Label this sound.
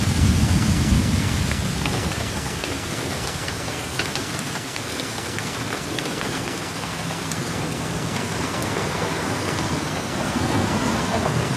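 thunderstorm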